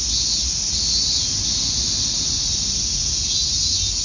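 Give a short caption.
A steady, high-pitched chorus of insects with a shimmering pulse that comes and goes, over a low rumble.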